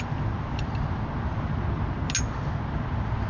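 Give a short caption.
Scattered metallic clicks and clinks in short clusters from a socket, extension and torque wrench as a knock sensor is tightened into the block of an LT1 V8, over a steady low hum.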